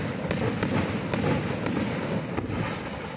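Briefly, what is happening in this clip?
Aerial fireworks shells bursting one after another, each bang trailing off.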